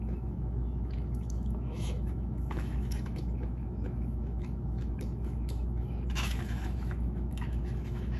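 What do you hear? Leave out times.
A person chewing and eating, with scattered short clicks and scrapes of a metal spoon against a plate, over a steady low hum.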